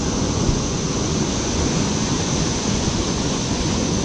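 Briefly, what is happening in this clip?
Small creek waterfall pouring into a rock pool: a steady, even rush of water.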